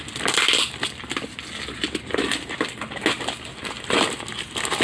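Brown paper wrapping on a package being torn and crumpled by hand: a string of irregular rips and rustles.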